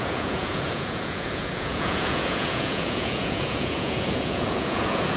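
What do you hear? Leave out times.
Ocean surf breaking onto the beach.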